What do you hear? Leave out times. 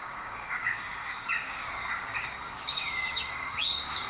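Many birds chirping and singing together, a recorded birdsong ambience.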